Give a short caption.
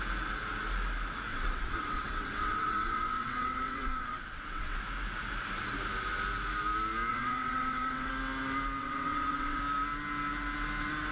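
Suzuki LT250R quad racer's two-stroke engine running hard at speed, its pitch climbing and dropping back several times as it accelerates and shifts, with wind rumbling on the helmet-mounted microphone.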